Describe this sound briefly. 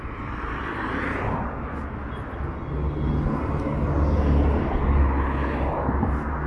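City road traffic going by: the tyre and engine noise of passing cars and a bus.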